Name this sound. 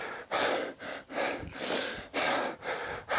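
breathing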